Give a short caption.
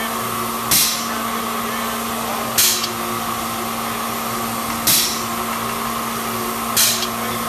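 Air-driven gelcoat spray pump running.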